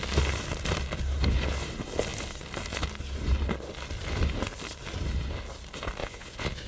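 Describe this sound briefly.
Pressed blocks of black iron oxide powder being crushed, with irregular crunching and crackling as they break and crumble into powder, and a few low thuds.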